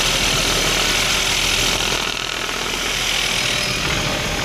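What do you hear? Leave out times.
Helicopter in flight with its doors off: steady rotor and engine noise mixed with wind rushing through the open cabin.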